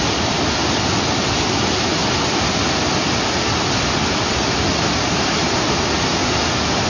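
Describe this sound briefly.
Waterfall pouring over granite into a rocky mountain-stream pool: a steady, loud rush of water.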